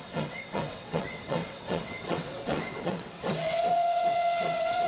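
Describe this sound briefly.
Small tank steam locomotive working a coal train.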